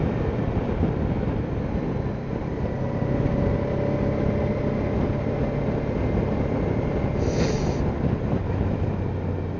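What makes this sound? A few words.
motorcycle engine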